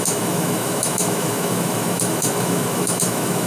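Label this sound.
computer mouse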